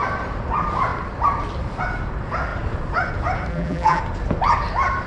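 Dog whining in a steady series of short, high-pitched yips, about three a second.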